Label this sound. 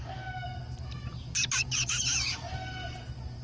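chicken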